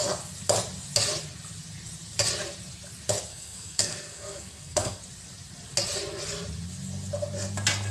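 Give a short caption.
Cashew nuts sizzling as they fry in ghee in a wok.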